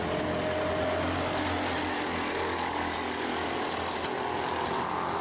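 Several go-kart engines running together at racing speed, their buzzing pitches overlapping as the karts take a corner.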